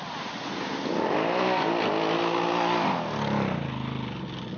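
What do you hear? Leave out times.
ATV engine revving hard in the mud, its pitch climbing and falling in repeated bursts.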